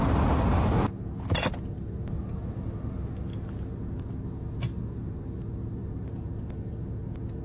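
Loud street noise, cut off abruptly after about a second and a half by the steady low hum of a car's interior with the engine running. A single sharp knock comes about one and a half seconds in, then faint clicks and rustles as hands pull apart a roast chicken in a plastic takeout tray.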